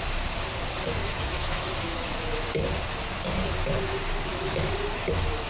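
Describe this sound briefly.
Gulab jamun dough balls deep-frying in hot oil in a kadai: a steady sizzle with scattered sharp ticks and pops.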